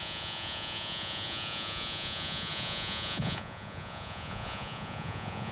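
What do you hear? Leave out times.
Cordless drill running steadily as its bit cuts down through the sheet-metal floor pan.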